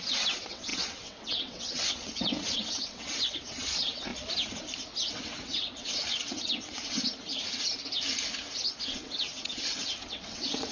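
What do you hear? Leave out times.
Bundled straw broom sweeping plastered ground in quick, repeated swishing strokes.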